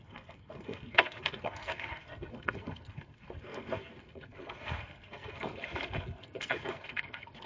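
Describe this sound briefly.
Live swimming crabs being shaken and picked out of a nylon mesh net into a plastic tub: the net rustles and the crab shells and legs click and scrape against each other and the plastic, with a few sharper clacks.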